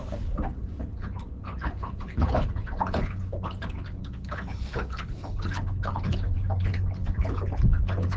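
Small waves lapping and slapping irregularly against the fishing boat's hull, over a low steady hum.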